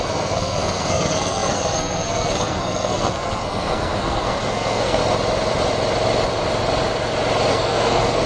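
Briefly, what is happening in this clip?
Ducati Scrambler Sixty2's 400 cc air-cooled L-twin engine running while under way, with wind rushing over the microphone.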